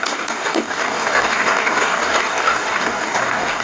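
Crowd applauding, with four loud, close hand claps at the microphone in the first second and then a steady spread of many claps from further off.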